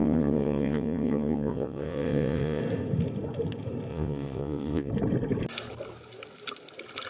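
Underwater ambience: a long low tone over a dense gurgling rush of water, which changes abruptly about five and a half seconds in to a thinner, hissing water sound full of small crackles.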